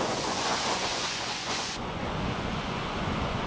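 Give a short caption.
Surf breaking and washing up a sandy beach, with wind buffeting the microphone. The sound changes abruptly a few times where shots are cut together.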